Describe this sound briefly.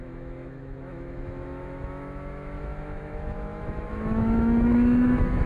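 Kawasaki Ninja sport bike's engine running under way with wind rushing over the onboard microphone. The engine note dips.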